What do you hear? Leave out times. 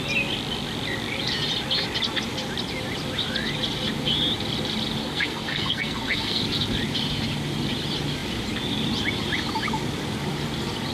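Wild birds chirping and twittering, many short calls overlapping throughout, over a steady low hum.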